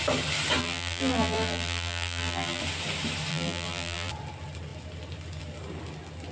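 Chopped onion, green chilli and coriander sizzling in hot oil in a metal wok while a metal spatula stirs them, with a few clinks and scrapes of the spatula on the pan. About four seconds in, the sizzle drops off abruptly to a much quieter background.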